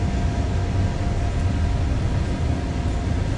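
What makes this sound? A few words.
workshop ambience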